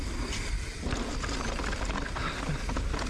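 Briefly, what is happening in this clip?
Mountain bike riding fast down a dirt jump trail: wind rushing over the action camera's microphone and tyres rolling on dirt, with scattered knocks and rattles from the bike over the jumps.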